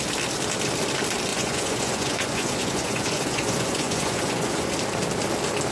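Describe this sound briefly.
Steady rain: an even hiss with many single drops ticking close by, unchanging throughout.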